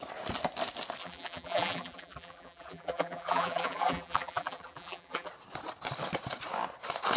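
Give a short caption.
A cardboard trading-card blaster box being torn open, with the foil-wrapped card packs inside crinkling as they are pulled out and handled.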